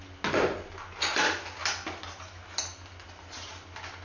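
Scissors cutting into plastic product packaging, with the plastic crinkling: a few sharp snips, the loudest about a second in.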